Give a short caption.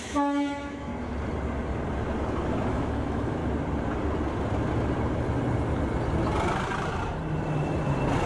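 English Electric Class 37 diesel locomotive working a passenger train, its V12 engine running under power mixed with wheel and rail noise, heard from an open coach window.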